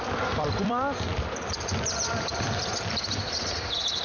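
A basketball being dribbled on a hardwood court, bouncing in repeated low thuds, with sneakers squeaking on the floor from about one and a half seconds in.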